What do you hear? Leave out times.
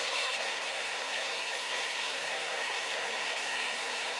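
Electric power drill running continuously under load, drilling a hole, with a steady motor whine that sags slightly in pitch as it bites.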